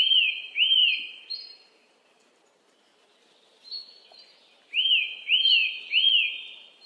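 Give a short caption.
Bird-like chirping: three quick rising-and-falling whistled notes.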